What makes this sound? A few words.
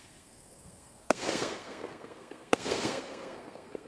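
fireworks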